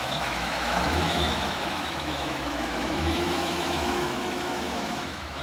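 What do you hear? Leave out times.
Small remote-controlled net-towing boat running at speed, its motor and propeller churning the water in a steady rushing noise with a low rumble underneath.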